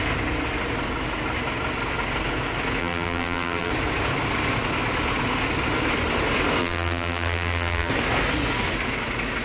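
Bus engine idling with a steady low rumble. The rumble swells louder for about a second near seven seconds in, and a single sharp click follows just after.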